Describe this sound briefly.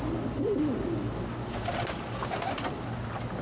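Old German Owl pigeons cooing over and over.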